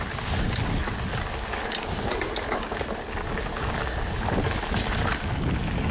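Wind buffeting the camera microphone and the tyres of a Trek Stache 29-plus hardtail mountain bike rumbling over a dirt singletrack, with several sharp clicks and rattles from the bike.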